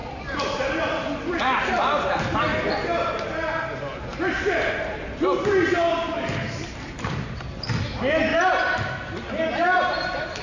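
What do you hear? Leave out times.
A basketball bouncing on a gym floor during a youth game, with voices of players and spectators calling out in an echoing gymnasium.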